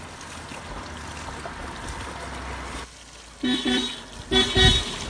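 Cold water pouring steadily from a roadside spring fountain's spout over a man's head and back. After about three and a half seconds a car horn gives a few short toots, the loudest sound here.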